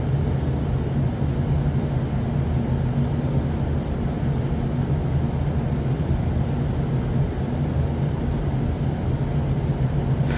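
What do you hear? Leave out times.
A steady low hum.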